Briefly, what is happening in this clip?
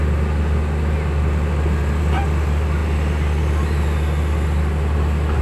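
Diesel engines of crawler excavators running steadily, a deep even drone with no revving.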